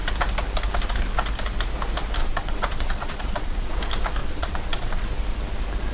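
Computer keyboard typing: quick, irregular key clicks as a line of text is typed, over a steady low hum.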